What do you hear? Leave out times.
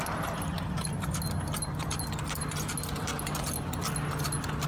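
Hooves of a ridden horse and a pack horse clopping at a walk on asphalt, with tack jingling, over passing traffic and a car engine idling.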